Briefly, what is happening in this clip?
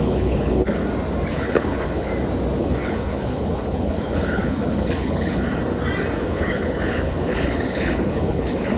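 Rainbow lorikeets calling.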